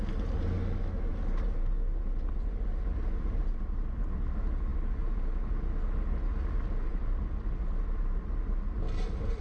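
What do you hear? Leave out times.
Stock exhaust of a 2017 Camaro 1SS's 6.2-litre V8, heard at the tailpipe while driving.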